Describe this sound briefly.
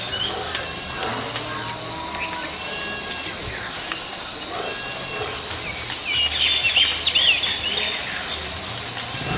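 Birds chirping in short, high calls scattered through a fruiting fig tree, over a steady high insect-like drone and a low hum.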